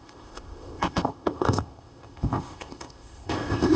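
A key fob and cabin controls being handled inside a car: several sharp clicks and knocks, with a hum rising near the end.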